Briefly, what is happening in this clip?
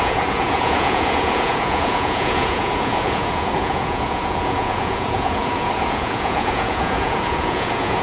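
Seibu 6000 series electric train with Hitachi GTO-VVVF traction equipment running at speed, heard inside the car above the underfloor line breaker.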